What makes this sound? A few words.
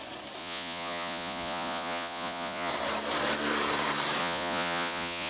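frying oil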